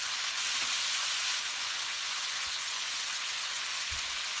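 Chicken thighs, legs and wings with sliced onion frying in oil in a nonstick pan: a steady, even sizzle as the skin renders out its fat.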